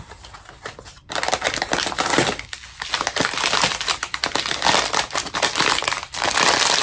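Clear plastic bag of loose-leaf black tea crinkling as it is pulled out and handled. Only light ticks at first, then dense crinkling from about a second in.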